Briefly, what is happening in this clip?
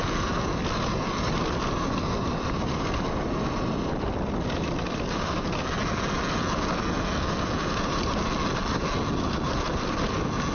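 Talaria Sting electric dirt bike ridden at full throttle up a trail: a steady rush of wind and tyre noise with an even whine held at one pitch, and a few light knocks from stones.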